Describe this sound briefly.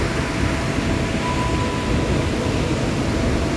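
Ocean surf breaking steadily, with wind rumbling on the microphone.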